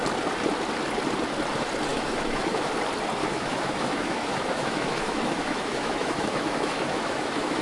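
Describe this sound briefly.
Creek water trickling and splashing over rocks in a small cascade.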